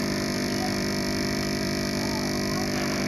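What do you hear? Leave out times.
A steady electrical hum made of many held tones, with a few faint clicks.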